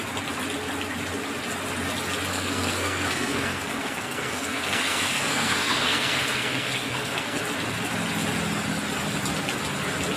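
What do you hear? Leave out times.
Heavy rain falling steadily on a wet road and a parked car, with motorbikes and cars passing through the water.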